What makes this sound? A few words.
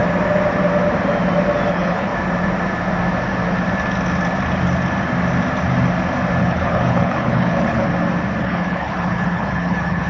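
car engine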